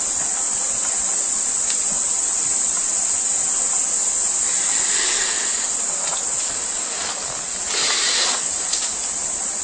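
Steady high-pitched hiss of meadow insects stridulating. Two short breathy rushes of noise stand out about five and eight seconds in.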